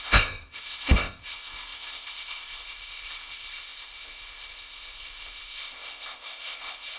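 Steel scrubber rubbing hard over an electric stove to scour off burnt-on black stains, in quick, steady strokes. Two knocks come about half a second in.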